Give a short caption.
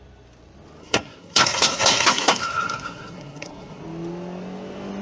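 Six gunshots fired at the car.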